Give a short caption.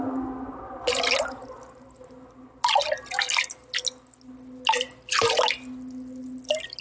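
Water dripping and splashing in a kitchen.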